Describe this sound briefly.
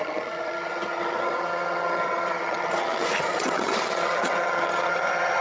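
Snowmobile engine approaching from far off, its steady drone growing gradually louder.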